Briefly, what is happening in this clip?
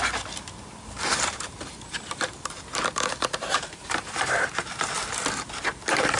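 Hot Wheels blister packs being handled and shuffled: stiff plastic blisters crinkling and card backs sliding and tapping together, in irregular spells with short pauses.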